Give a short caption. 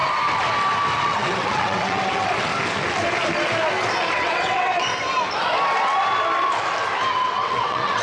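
A basketball is dribbled and bounced on a hardwood gym floor under the steady chatter and shouts of a crowd in the bleachers.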